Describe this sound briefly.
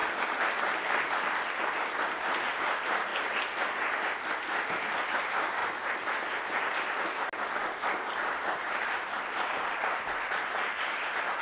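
Theatre audience applauding steadily.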